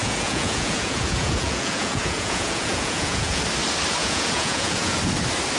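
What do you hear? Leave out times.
Steady rushing noise of Surla Falls' water plunging down the cliff into the gorge.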